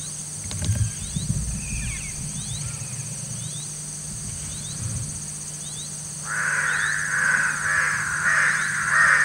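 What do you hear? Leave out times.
Crows cawing in two long runs of harsh calls.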